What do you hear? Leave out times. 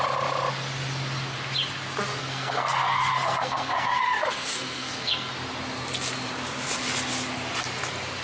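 Brown laying hens clucking.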